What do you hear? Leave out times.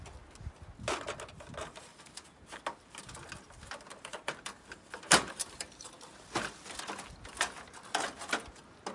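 Irregular clicks, taps and clatter of pliers and sheet-metal and plastic parts as a gas dryer's control panel and wiring are pried and pulled apart by hand.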